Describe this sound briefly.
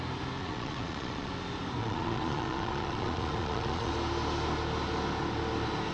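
Komatsu PC200 LC excavator's diesel engine running steadily under load.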